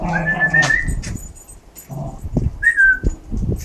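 Two terriers playing over a ball: a low dog growl in the first second, two short high whistle-like whines, one rising near the start and one falling about three seconds in, and scattered knocks of the ball and paws on the paving.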